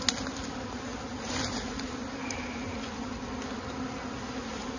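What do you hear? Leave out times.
Honeybees buzzing in a steady hum around a hive opened for honey harvest.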